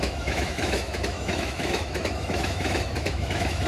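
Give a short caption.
A train running past.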